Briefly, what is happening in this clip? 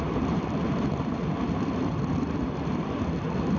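Steady wind rushing over the microphone of a handlebar-mounted camera on a road bike descending a mountain pass at speed.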